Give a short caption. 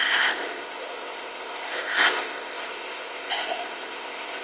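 Carbide cutter scraping out the inside of a spinning bowl of dry, punky wood on a wood lathe.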